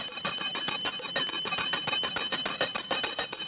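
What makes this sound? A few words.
hand bell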